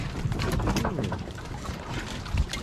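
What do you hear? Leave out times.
Black rockfish being hauled aboard on a jig line: repeated knocks and slaps as the fish hit the metal rail and land on the deck. Beneath them runs the steady rumble of the boat and the wind.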